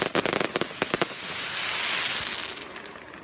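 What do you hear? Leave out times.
Consumer firework cake going off.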